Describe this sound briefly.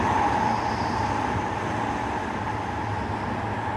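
Tsukuba Express TX-2000 series electric train running, heard inside the passenger car: steady running noise with a motor whine that slowly falls in pitch as the train slows on its approach to a station.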